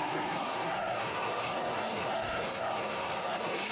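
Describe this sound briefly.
Cordless drill running steadily, driving a bimetal hole saw through a door to bore the handle hole.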